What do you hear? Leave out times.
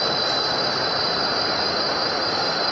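Steady, high-pitched chorus of rainforest insects, a fast pulsing buzz that runs without a break.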